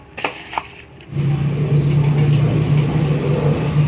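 Two light clicks, then a steady low hum starting about a second in; near the end, flour-coated conch meat drops into hot oil in a steel wok and starts sizzling loudly.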